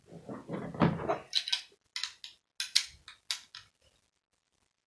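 Plastic Lego pieces being handled and pressed onto a model: soft rustling of the bricks, then a quick series of short sharp plastic clicks about two to four seconds in.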